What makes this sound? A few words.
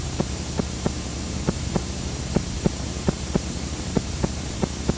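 tape noise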